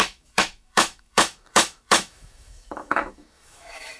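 Hammer striking the wooden handle of a tool tote, driving its tight-fitting tenon into the mortise: six sharp blows a little over two a second. A brief, softer rustle follows about three seconds in.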